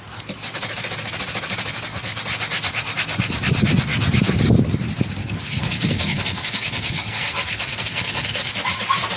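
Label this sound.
scrub brush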